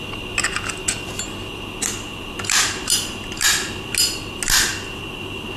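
Zippo lighter handled by hand: a few faint clicks, then six sharp metallic clacks about half a second apart, the louder ones ringing briefly, as the hinged lid is snapped open and shut.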